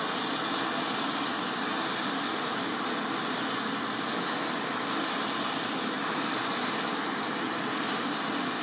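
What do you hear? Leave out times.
Twin rear-mounted jet engines of a business jet running steadily at idle on the ground: a loud, even rush with a constant high-pitched whine.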